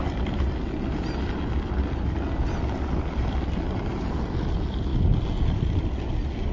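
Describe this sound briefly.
Busy city-street ambience: a steady low rumble of traffic with pedestrians walking by.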